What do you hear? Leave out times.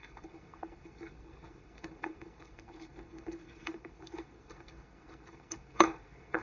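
Scissors snipping and trimming clear plastic contact paper, with the crinkle of the paper being handled.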